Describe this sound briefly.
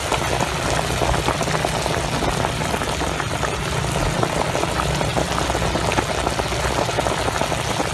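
Chicken and banana-flower soup boiling hard in a steel pot, a dense, steady bubbling.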